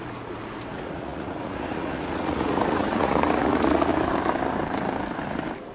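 A passing vehicle: a rushing engine noise that swells to its loudest about three and a half seconds in, eases off, and cuts off suddenly near the end.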